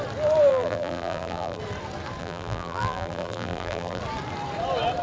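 Indistinct voices of parade marchers and onlookers talking and calling out, over a steady background hiss.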